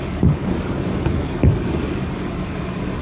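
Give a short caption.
Aerial firework shells bursting.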